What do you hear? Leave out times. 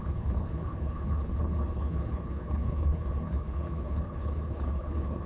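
Steady low mechanical rumble with a constant mid-pitched hum, unbroken throughout.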